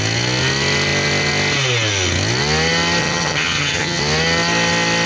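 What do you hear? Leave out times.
Mazuyama 26 cc two-stroke brush cutter engine running after a fresh start.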